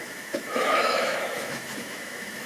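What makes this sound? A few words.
model train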